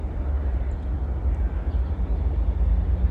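Class 57 diesel locomotive approaching in the distance: a low rumble, with a steady engine drone coming in about two and a half seconds in and growing louder.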